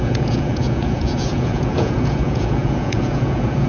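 Steady low rumble of a vehicle, with a couple of faint clicks.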